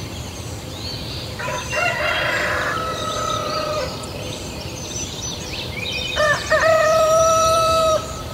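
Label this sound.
rooster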